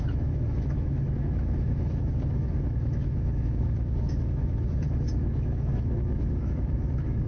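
Inside a Class 221 Super Voyager diesel-electric train: the steady low rumble of its underfloor diesel engine and wheels on the rails while it runs. A few faint short squeaks come through at about half a second, one second and four and a half seconds in.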